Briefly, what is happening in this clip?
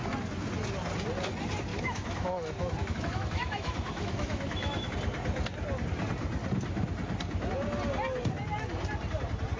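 Many voices of a crowd talking over the steady low rumble of a running engine.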